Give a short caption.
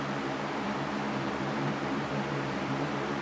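Electric fan running steadily: an even rush of air with a steady low hum beneath it.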